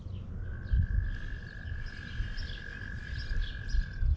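Lakeside ambience: scattered bird chirps, and a single steady high-pitched note held for about three and a half seconds, over low wind rumble on the microphone with a couple of soft thumps.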